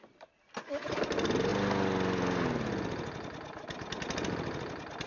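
Walk-behind lawn mower's small engine catching on the pull cord about half a second in, then surging, its speed rising and falling and rising again instead of settling. It is not running right yet; the owner thinks fuel drained into it when the mower was on its side and that it needs more time for that to evaporate.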